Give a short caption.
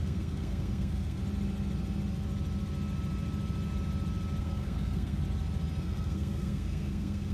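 Helicopter engine and rotor heard on board in flight: a loud, steady drone with a low hum and a thin steady whine above it.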